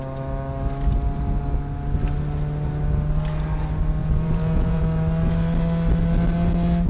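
Mazda Miata's four-cylinder engine pulling under hard acceleration, heard from inside the cabin, its pitch climbing slowly and steadily over several seconds. The car runs with no catalytic converters.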